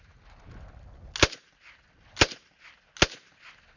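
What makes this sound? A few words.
submachine gun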